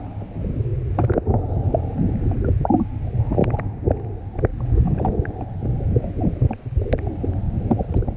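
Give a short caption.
Muffled underwater sound from a GoPro in its housing on a full-face snorkel mask: water rushing and sloshing against the housing, with many scattered clicks and crackles.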